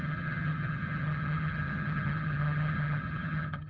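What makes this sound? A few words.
motor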